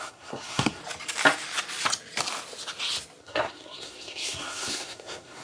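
A titanium pen and a paper notebook being handled: a scatter of light clicks and knocks mixed with short scratchy paper rustles.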